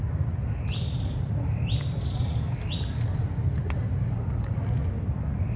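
A bird calling: short notes that sweep up and then hold briefly, three about a second apart and one more near the end, over a steady low rumble.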